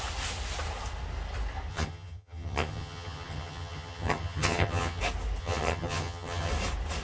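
Scattered light clicks, taps and rubbing of objects being handled, over a steady low hum. The sound cuts out briefly about two seconds in.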